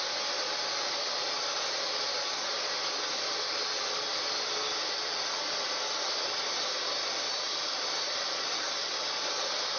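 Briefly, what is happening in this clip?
Electric hand mixer running steadily as it beats egg and sugar in a glass bowl set over simmering water.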